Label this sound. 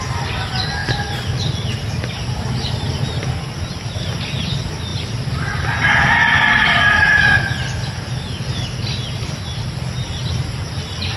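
rooster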